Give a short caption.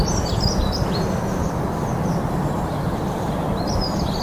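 Small birds chirping in short clusters over steady outdoor background noise.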